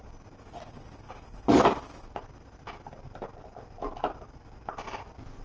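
Handling of a small cardboard trading-card box and the stack of cards taken from it: scattered light taps and scrapes, with one sharp knock a little under two seconds in.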